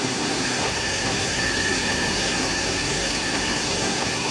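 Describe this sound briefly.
CNC mini mill's end mill cutting into an aluminium block, a steady machine whine with the grinding of the cut. The pitch of the whine shifts a few times.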